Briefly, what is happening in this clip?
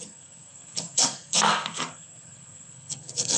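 Kitchen knife slicing through fibrous banana stem down onto a plastic cutting board: irregular cuts and taps of the blade on the board, a few much louder than the rest.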